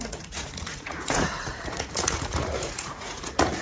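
Crinkling and rustling of a diamond painting canvas and plastic packaging being handled, with a few sharper knocks.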